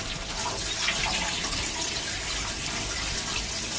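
Pond water pouring steadily from a pipe outlet onto the flat mesh screen of a homemade sieve filter box, a continuous splashing.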